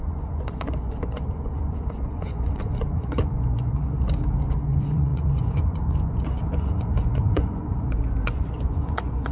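Plastic wiring connector being handled and pushed into its clip. There is a scatter of small clicks and rattles and a few sharper clicks, the loudest about seven and a half seconds in and again near the end, over a low steady hum.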